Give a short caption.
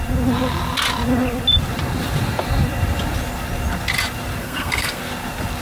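Camera shutters clicking, single clicks spaced irregularly, over a steady low rumble.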